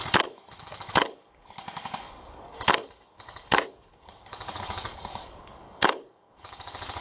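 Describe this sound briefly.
Airsoft guns firing.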